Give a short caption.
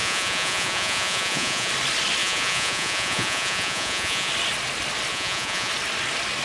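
Sliced beef sizzling steadily in hot oil and a caramelised sugar and soy sauce in a frying pan, stirred with a wooden spatula.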